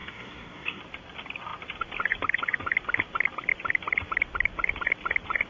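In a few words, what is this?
owl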